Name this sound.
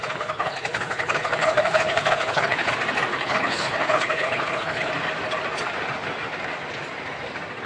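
train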